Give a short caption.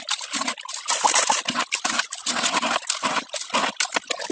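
Water splashing and gravel washing as scoops of pay dirt are poured into a small gold sluice box set in a shallow creek.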